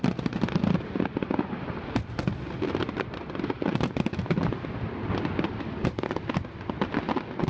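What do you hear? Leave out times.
Fireworks display at full barrage: aerial shells bursting in quick succession, many bangs overlapping into a continuous low rumble.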